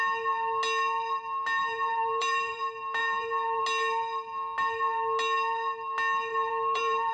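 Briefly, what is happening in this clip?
A single small bronze church bell, strike note a2, swinging and rung.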